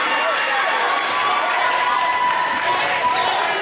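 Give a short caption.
Basketball game in a large gym: a ball dribbling on the hardwood court over steady crowd chatter and voices from the stands, echoing in the hall.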